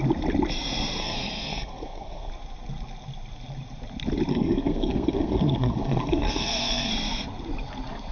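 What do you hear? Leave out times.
Scuba diver breathing through a regulator, heard underwater.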